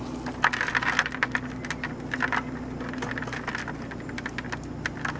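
Hands scraping and pushing loose clay soil into the gap around a buried plastic bucket: irregular gritty scrapes and small clicks of crumbling dirt, with one sharp click near the end. A steady low hum runs underneath.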